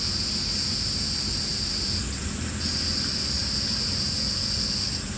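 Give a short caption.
Summer cicadas keep up a steady high-pitched chorus.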